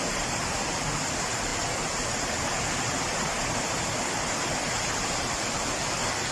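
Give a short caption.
Floodwater rushing through a street, a steady, even rushing noise.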